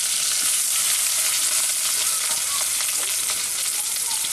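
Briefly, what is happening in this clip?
Cut potato and pointed gourd (potol) pieces frying in a metal bowl over a wood fire, giving a loud, steady sizzle, with a few faint clicks as more pieces are dropped in.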